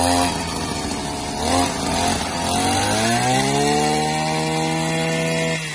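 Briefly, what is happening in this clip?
Two-stroke petrol brush cutter engine idling, blipped briefly a few times.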